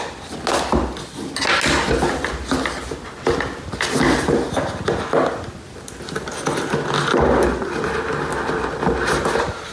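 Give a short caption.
Cardboard product boxes being handled and opened on a stone countertop: rustling, sliding and scraping of the box, lid and inner tray.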